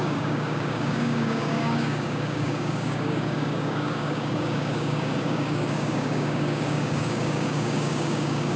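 Steady low drone of distant road traffic, even and unchanging throughout.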